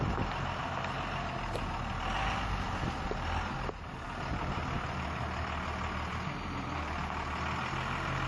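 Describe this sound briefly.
Dodge Ram pickup truck's engine running with a steady low note as the truck is driven slowly about.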